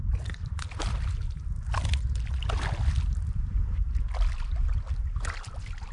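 Wind buffeting the microphone in a steady low rumble, with water sloshing against a bass boat's hull and irregular splashes, the last of them from a hooked fish thrashing at the surface beside the boat near the end.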